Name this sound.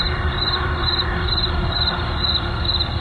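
cricket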